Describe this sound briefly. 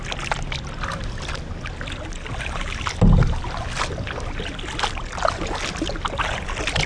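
Small waves lapping and splashing against a kayak's hull as it drifts on choppy lake water. A few louder knocks and splashes come through.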